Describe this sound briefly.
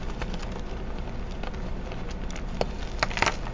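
Reformed gym chalk discs being crushed and crumbled by hand: dry crunching and crackling as the chalk breaks and the powder is squeezed.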